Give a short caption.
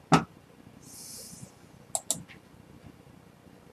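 Scattered clicks of a computer mouse and keyboard.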